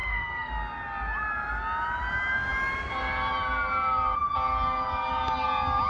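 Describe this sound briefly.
Sirens of approaching fire apparatus and police cars, several wailing at once with slow rises and falls.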